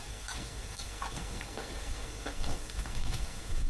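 Computer keyboard keystrokes while a line of code is deleted: two single taps in the first second, then a quick run of several taps around three seconds in.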